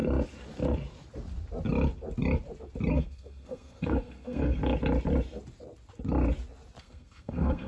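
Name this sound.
pig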